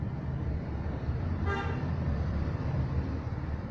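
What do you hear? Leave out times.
Steady low rumble of background road traffic.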